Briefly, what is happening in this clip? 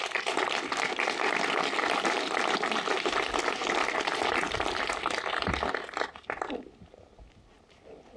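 Audience applauding after a speech ends.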